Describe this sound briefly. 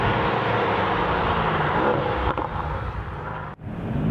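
Mercedes-AMG GT S's twin-turbo V8 through a titanium sport exhaust, revving hard on several drive-bys. The pitch climbs and falls with each run, and there are sharp cracks at the loudest moments.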